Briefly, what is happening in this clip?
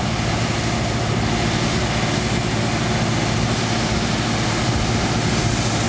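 Claas Mega 360 combine harvester running under load while it cuts and threshes wheat: a steady, loud engine hum mixed with the even clatter and rush of the header and threshing machinery.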